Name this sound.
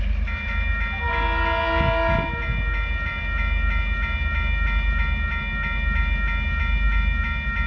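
train horn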